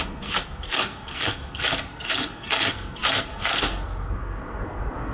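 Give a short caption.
Cordless impact driver driving screws through plastic water pipe into a wooden batten.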